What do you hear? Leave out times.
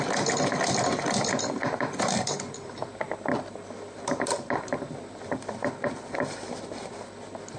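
Vintage Frister & Rossmann sewing machine running and stitching, a fast, even mechanical clicking.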